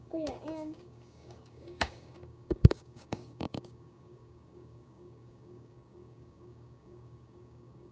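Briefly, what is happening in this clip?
Handling noise from a plastic Nerf blaster brought up close to the microphone.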